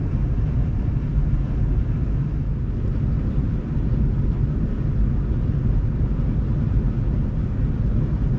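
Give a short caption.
Steady low rumble.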